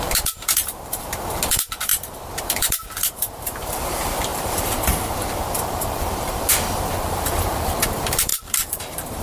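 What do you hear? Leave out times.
A series of sharp, loud clicks or knocks.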